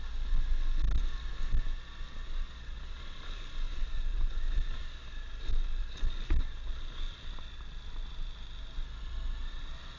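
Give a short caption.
Motorcycle ridden slowly, its engine running steadily under a constant low rumble of wind on the microphone.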